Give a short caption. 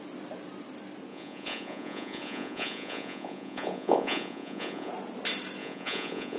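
Rice-flour and bottle gourd dough being pressed and spread by hand in an oiled metal pan, with scattered light clinks and knocks as the pan shifts under the hand.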